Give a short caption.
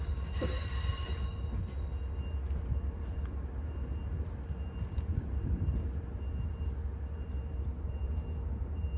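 Railway cars' wheels squealing on the rails as they roll away.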